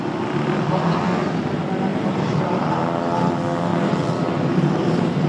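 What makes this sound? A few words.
scooter engine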